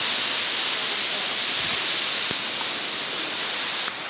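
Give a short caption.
Waterfall rushing, a steady hiss of falling water and spray.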